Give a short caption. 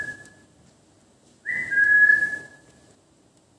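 Indian ringneck parakeet giving a harsh screech.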